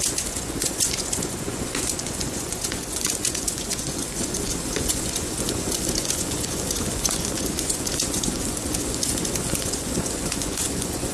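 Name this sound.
campfire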